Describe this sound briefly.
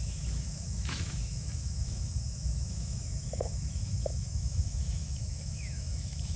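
Outdoor ambience of a steady high insect drone, with a low wind rumble underneath and a few soft clicks and rustles in dry leaves.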